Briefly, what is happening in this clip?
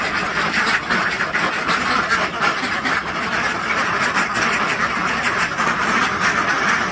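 A large flock of Pekin ducks quacking continuously in a dense, overlapping chorus as they crowd in at feeding time.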